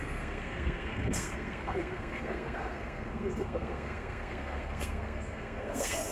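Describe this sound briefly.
Busy shopping-street ambience.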